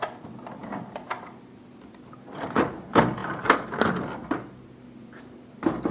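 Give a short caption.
Plastic clicks and knocks from a laser printer's front door being opened and its toner cartridge being pulled out.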